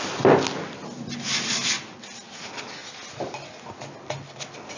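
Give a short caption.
Hands working pasta dough at a wooden table.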